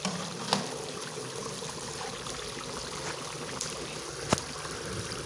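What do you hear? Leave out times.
Singaras deep-frying in hot oil: a steady crackling sizzle, with a few sharp clicks of a metal slotted spatula against the pan.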